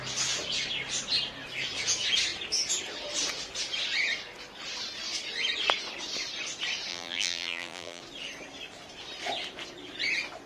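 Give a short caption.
Many caged birds chirping and twittering without a break, in a dense chatter of short high-pitched calls.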